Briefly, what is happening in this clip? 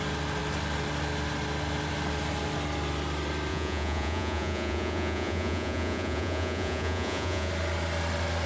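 Vehicle engine running steadily, heard from inside its cab while driving.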